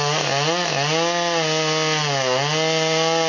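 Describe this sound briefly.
Husqvarna 550 XPG 50 cc two-stroke chainsaw revved up and held at full throttle, cutting slowly into a spruce cant. The revs sag again and again under load.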